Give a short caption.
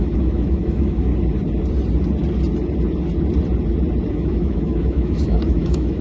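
Steady low rumble inside a parked airliner's cabin while it is being deiced.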